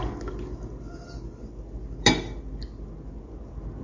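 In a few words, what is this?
pouring liquid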